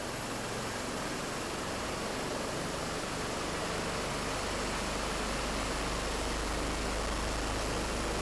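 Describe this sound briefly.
A Eurocopter EC135 rescue helicopter's twin turbine engines spool up on the ground as the rotor runs up to speed before takeoff.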